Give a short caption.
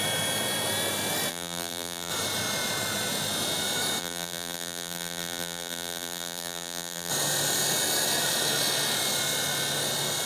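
A WLToys V915 scale RC helicopter, modded with an Esky 370 motor, runs with a steady high electric whine over a whirring rotor hum.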